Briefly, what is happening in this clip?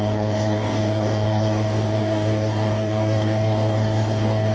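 80cc motorised bicycle engine running under way.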